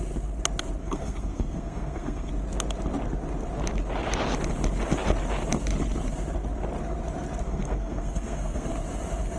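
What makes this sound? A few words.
wind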